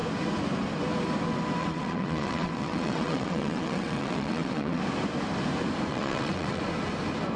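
Steady road noise of a moving vehicle.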